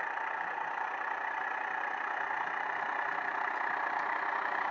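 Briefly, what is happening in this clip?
Heljan OO-gauge Class 14 model locomotive's DCC sound decoder, running a Legomanbiffo sound file, playing the diesel-hydraulic's Paxman engine running steadily as the loco moves under power. It comes through the model's small speaker with little bass, and grows a little louder as the loco approaches.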